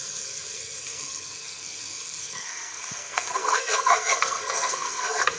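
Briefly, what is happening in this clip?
A metal slotted spoon scrapes and clatters against an aluminium pot, stirring masala frying in oil.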